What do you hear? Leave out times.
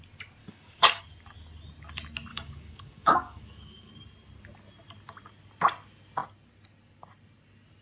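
Piglet drinking milk from a stainless steel bowl: irregular wet slurps and smacks of its snout and mouth in the milk, over a faint steady low hum.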